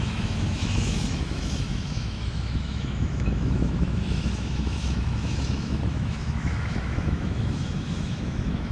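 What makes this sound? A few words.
ambient noise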